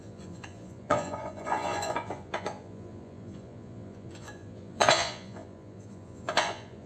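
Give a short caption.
Scrap electric motor stators being set down and stacked on a metal platform scale: sharp metal clanks and clinks at irregular intervals, some ringing briefly.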